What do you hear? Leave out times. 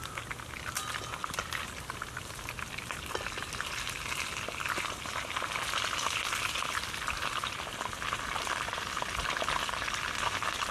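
Fish frying in hot oil.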